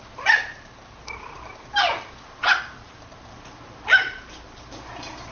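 Maltese dog barking: four short, high-pitched barks at uneven intervals, with a fainter yelp between the first two.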